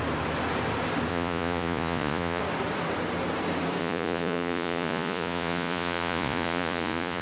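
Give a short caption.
X'Trapolis electric train running slowly along the station platform.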